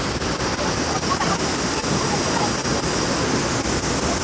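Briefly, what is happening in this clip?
Mountain stream rushing over boulders in a small cascade: a steady noise of running white water.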